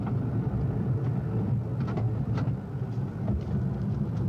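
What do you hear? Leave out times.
Ride-on miniature tram running along its track: a steady low rumble from the moving car, with scattered light clicks and knocks.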